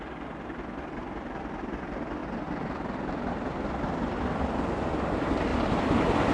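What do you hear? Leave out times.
LMS Black 5 steam locomotive, a two-cylinder 4-6-0, passing at speed.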